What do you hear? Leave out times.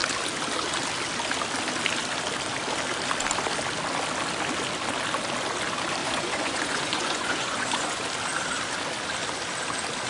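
Shallow rocky stream running and trickling over small cascades, a steady rush of water.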